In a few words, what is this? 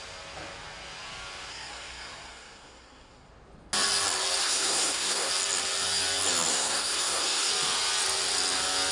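hammer drill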